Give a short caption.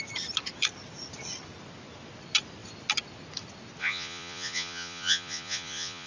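A metal shedding comb worked through a Hokkaido dog's thick undercoat: scattered sharp clicks and ticks, three of them louder, with short faint high chirps between.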